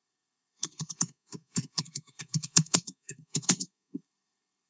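Computer keyboard being typed on: a quick run of keystrokes starting about a second in and lasting about three seconds, followed by one more keystroke.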